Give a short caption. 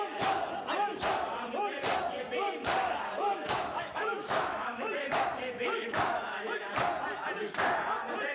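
Crowd of men doing matam, striking their bare chests with open palms in unison.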